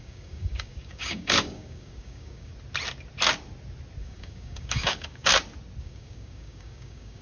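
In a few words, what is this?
ratchet wrench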